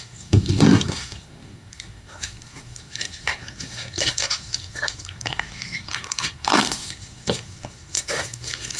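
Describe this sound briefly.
Clear plastic shrink-wrap being cut and torn off a small cardboard earphone box, crinkling and tearing in irregular bursts.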